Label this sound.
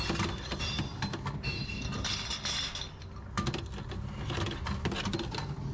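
glass bottles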